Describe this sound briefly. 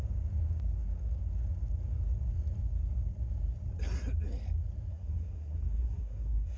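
Steady low rumble of wind buffeting and road vibration on a bicycle-mounted action camera as a road bike climbs slowly.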